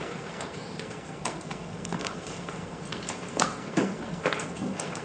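Marker pen writing on a whiteboard: irregular taps and short scratching strokes, the strongest a little past halfway, over a faint steady low hum.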